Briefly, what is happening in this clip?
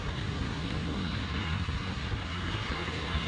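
Container wagons of an intermodal freight train rolling past at steady speed: a continuous, even rumble of wheels on the rails.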